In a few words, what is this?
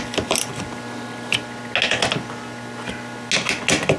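torque wrench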